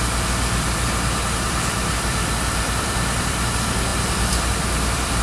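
Steady low engine drone of a canal tour boat cruising, heard inside its glass-roofed passenger cabin, with a constant low hum and an even wash of noise over it.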